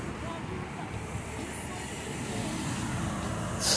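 Steady, even outdoor background rush with no distinct source standing out.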